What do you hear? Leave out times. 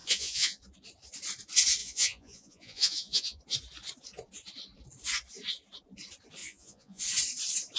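Disposable plastic gloves and cocoa-dusted rice-flour dough rubbing and rustling as hands wrap the dough sheet around a log of chocolate cream-cheese filling on a wooden board.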